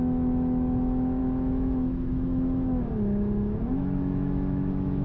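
Infiniti Q50's engine and exhaust running at steady revs, heard from inside the cabin. The pitch dips about three seconds in, then climbs back up a moment later and holds.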